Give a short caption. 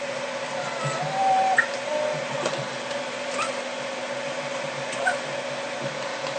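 Light clicks and taps of small display pieces being handled and dropped into a wooden tray, over a steady low hum.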